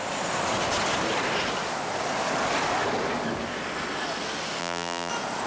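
Bus driving past on the road: steady engine and tyre noise that swells and eases as it goes by.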